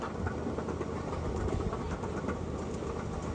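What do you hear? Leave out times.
Miniature train rolling along its track, heard from on board: a steady rumble with irregular clicks from the wheels over the rails.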